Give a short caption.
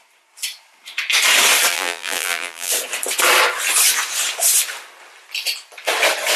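Utility knife slicing packing tape on a cardboard carton and the cardboard flaps being pulled open: bursts of scratchy tearing and rustling, with a couple of sharper knocks.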